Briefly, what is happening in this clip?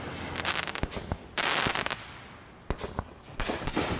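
Two large-bore consumer firework cakes with 2-inch shots firing at the same time.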